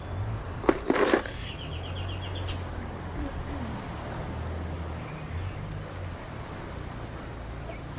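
A bird's rapid trill of repeated chirps, about nine a second for about a second, coming just after a short cluster of loud knocks, over a steady low rumble.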